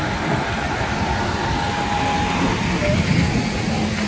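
Steady outdoor street noise: a low, even wash of distant traffic.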